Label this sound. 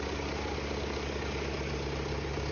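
tractor engine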